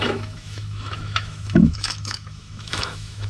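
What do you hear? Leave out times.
Lobster halves set down and shifted on a charcoal barbecue's metal grill: three sharp knocks and scrapes of hard shell against the grate, each with a short ring.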